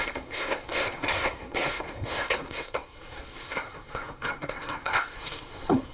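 Hand ratchet with a 10 mm socket clicking quickly and evenly as it backs out the bolt holding the trailer wiring plug, for about three seconds. Then quieter handling of the tool and parts, and a single thump near the end.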